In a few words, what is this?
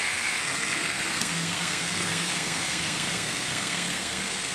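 background noise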